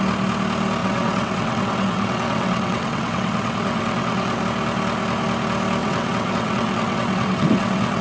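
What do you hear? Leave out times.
Tractor backhoe engine idling steadily.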